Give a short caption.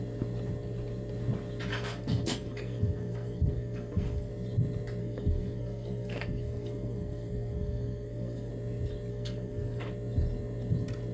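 Steady low electrical hum, mains-type, running under everything.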